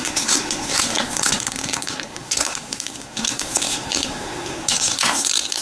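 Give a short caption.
Crinkly red baseball-card pack wrapper being crumpled and torn open by hand.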